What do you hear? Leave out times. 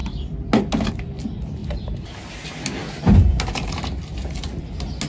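Dry powder pouring from a sack into a plastic tub, a soft hiss broken by a few scattered knocks and bumps.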